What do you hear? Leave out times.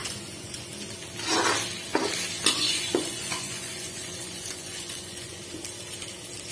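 Metal spatula scraping and clanking against a kadai in several short spells as browned pork pieces are scooped out, over a faint sizzle of the meat frying without oil. The sizzle slowly dies away.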